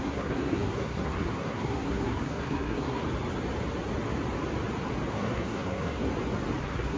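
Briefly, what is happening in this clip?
FlowRider surf simulator running: a thin sheet of pumped water rushing steadily up and over the padded slope.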